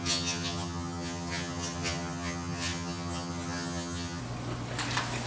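Forks clicking and scraping on plates in short, scattered clinks as people eat, over a steady low hum.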